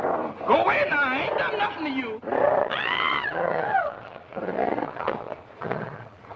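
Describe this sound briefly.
A film gorilla roaring and growling over and over in short loud bursts during a fight.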